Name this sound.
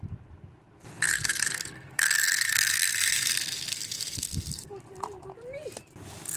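beads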